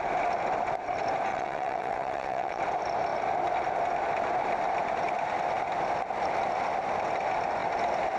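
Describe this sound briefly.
Unpowered soapbox car rolling fast down an asphalt course.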